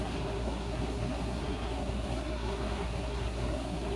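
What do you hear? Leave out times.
Isuzu KL-LV280N1 city bus underway, heard from inside the cabin: steady engine and road noise.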